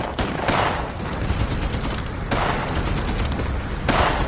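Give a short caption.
Battle gunfire: rapid, overlapping machine-gun and rifle fire with shots packed densely together, running on without a break.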